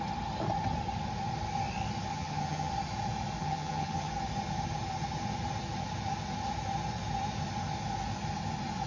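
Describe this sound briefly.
Flex-shaft rotary carving tool running steadily with a constant high whine, its small bit grinding into a basswood hummingbird wing.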